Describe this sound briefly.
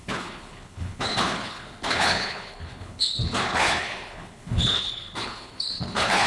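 A long squash rally.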